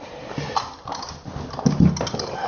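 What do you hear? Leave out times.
Stanley utility knife cutting through vinyl lino flooring: irregular short scraping cuts and rustles of the sheet.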